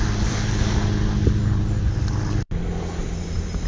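An engine running steadily, a low droning hum under an even hiss, with a brief break about two-thirds through.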